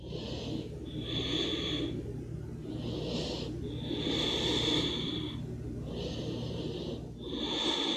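A woman's audible breathing, about three slow breaths in and out, while she holds a prone back-bending yoga pose with her feet lifted.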